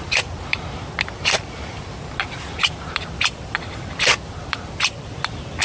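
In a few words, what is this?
ferro rod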